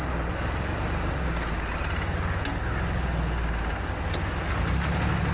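Van's engine and tyre noise heard from inside the cabin while driving along a town street, a steady low rumble that grows louder about five seconds in.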